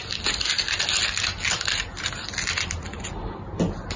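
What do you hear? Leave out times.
Masking tape being peeled off the edges of a watercolour painting: crackly ripping and tearing in several bouts, with quieter pauses between.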